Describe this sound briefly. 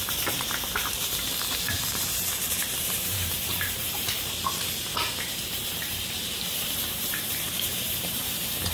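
An egg frying in hot oil in a frying pan: a steady sizzle with scattered crackles and pops.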